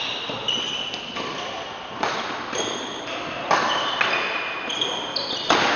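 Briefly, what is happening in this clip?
Badminton doubles rally.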